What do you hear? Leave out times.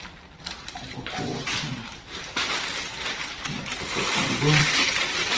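Cardboard boxes and packing pieces being handled: scattered knocks and bumps.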